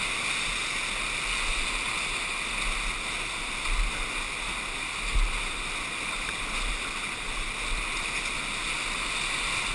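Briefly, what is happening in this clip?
Whitewater rapids rushing, heard through a GoPro camera as a steady hiss with little bass.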